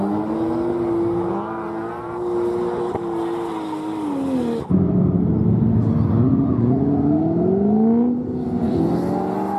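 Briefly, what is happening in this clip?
BMW E36 drift car with a turbocharged Toyota 1JZ inline-six, revving up and down over and over as it slides through corners, with tyres squealing.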